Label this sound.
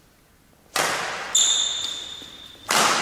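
badminton rally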